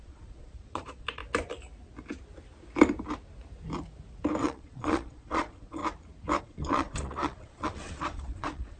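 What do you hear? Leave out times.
A person chewing a crunchy pickled cucumber stick.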